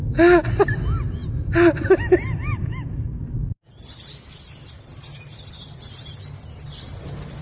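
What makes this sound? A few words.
cage birds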